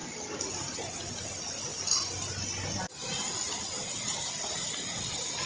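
Food frying on a wood fire, a steady sizzling hiss: an omelette in an iron pan, then shredded vegetables in a clay pot. The sound drops out for an instant about three seconds in.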